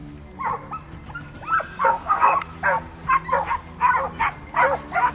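Hunting pack dogs barking in quick, overlapping barks, starting about half a second in and building to roughly two barks a second. The dogs are baying at a young wild boar.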